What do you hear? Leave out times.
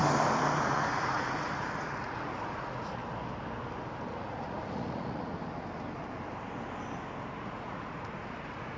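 Road traffic: vehicles passing one after another, each one swelling up and fading away over a steady background rush.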